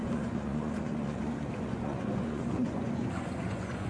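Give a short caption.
Outboard motors on center-console boats running at low speed through a channel, a steady engine hum with wind and water noise.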